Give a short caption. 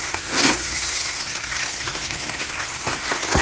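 A small mountain stream trickling and splashing down between rocks, a steady hiss of running water, with a few brief sharp clicks scattered through it.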